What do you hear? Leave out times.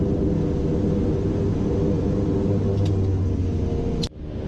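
Twin PT6A turboprop engines and propellers of a Beechcraft King Air A100, heard from inside the cockpit as a loud, steady drone made of several layered tones.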